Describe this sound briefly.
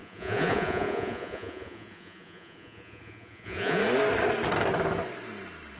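Porsche 992 Carrera's twin-turbo flat-six revved at standstill through an aftermarket ES Motor exhaust with the particulate filters coded out, idling between blips. Four revs, each rising steeply in pitch and falling back to idle; the first is short.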